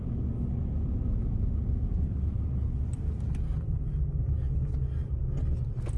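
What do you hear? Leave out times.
Land Rover Discovery driving on a narrow mountain road, heard from inside the cabin: a steady, heavy low rumble of engine and road noise.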